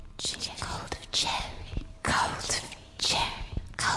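A woman whispering softly in a few short, breathy phrases with brief pauses between them.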